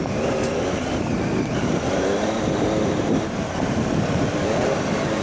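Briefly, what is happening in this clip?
Triumph Tiger 800 XCx's three-cylinder engine pulling steadily as the bike gathers speed on a gravel road, its pitch climbing in stretches as the revs rise, over a steady rush of road and wind noise.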